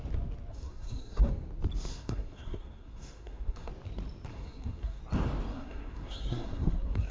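Indoor football in an echoing sports hall: the ball thuds against feet and floor, one sharp thud about one and a half seconds in, with running footsteps and short high squeaks of trainers on the hall floor.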